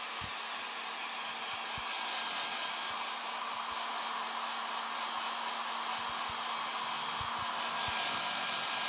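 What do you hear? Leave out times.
Hair dryer running steadily, rushing air over a constant motor hum.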